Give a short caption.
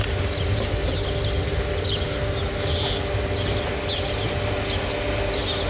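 Steady machine hum holding a few even tones over a low rumble, with short high chirps coming and going above it.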